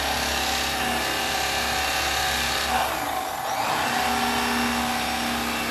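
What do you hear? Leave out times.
Electric fillet knife running, a steady motor buzz as its reciprocating blades cut through crappie.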